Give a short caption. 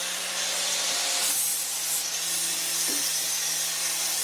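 Angle grinder with a flap disc grinding a steel go-kart frame rail. It runs without a break: a steady motor whine under a loud grinding hiss, the whine's pitch dropping and rising slightly several times.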